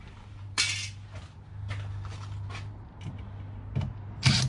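Tools and loose parts being handled: scattered clinks, scrapes and rustles, with a louder clatter about a second in and another near the end, over a low steady hum.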